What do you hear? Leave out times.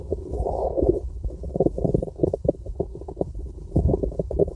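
Bowel sounds from a person's stomach heard through a stethoscope: irregular gurgles that swell and fade over a low, muffled rumble.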